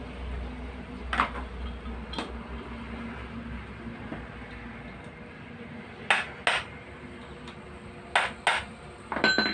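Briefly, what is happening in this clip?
Hammer striking a hand impact screwdriver to break loose the screws of a car's electric radiator fan motor.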